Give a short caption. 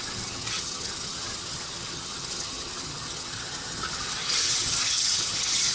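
Tomato sauce sizzling and simmering in a cast iron Dutch oven over a campfire, the sizzle swelling and fading in waves. A spoon stirs it, scraping and clicking against the pot now and then.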